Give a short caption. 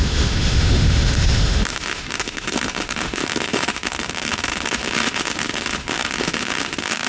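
TNT Night Treasure firework fountain crackling.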